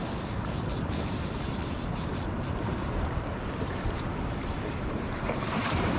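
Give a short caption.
Ocean surf washing in the shallows.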